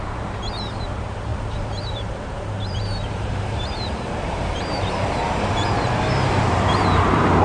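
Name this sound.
traffic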